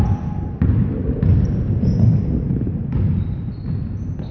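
Basketball play on a hardwood gym floor: players' running footsteps and short high sneaker squeaks, with the ball thudding as it is dribbled a few times.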